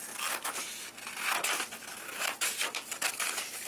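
Scissors cutting through a sheet of white paper: a series of separate snips with the paper rustling as it is handled.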